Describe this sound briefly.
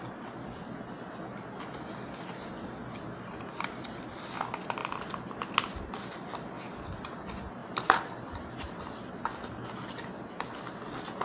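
Small clicks, scrapes and rustles of hands working cardboard packaging and untwisting wire twist-ties, over a steady faint hiss.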